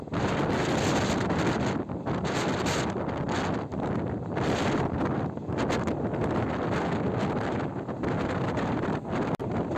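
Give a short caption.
Wind buffeting the microphone from the window of a moving passenger train, over the steady running noise of the coaches on the track.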